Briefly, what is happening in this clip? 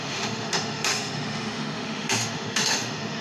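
A utensil knocking and clinking against a stainless steel frying pan while noodles are stirred, a dozen or so irregular sharp clicks over a steady hiss.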